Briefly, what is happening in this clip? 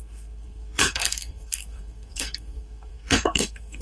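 Light, sharp clicks and snaps of a smartphone's flex-cable press connectors being popped off their sockets with a plastic pry tool, in small clusters.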